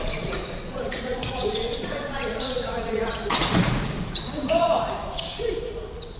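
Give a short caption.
Badminton rally in a large, echoing sports hall: repeated sharp clicks of rackets striking the shuttlecock and thuds of players' feet on the wooden court.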